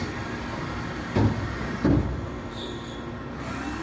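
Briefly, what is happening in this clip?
Mazak VTC-16B vertical machining center running, its column and spindle head traversing along the table. A steady machine hum with a rising-and-falling motor whine, broken by several sudden clanks and short hissing bursts as the sliding steel way covers move.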